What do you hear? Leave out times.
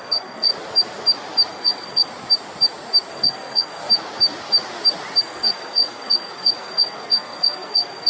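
Zitting cisticola singing.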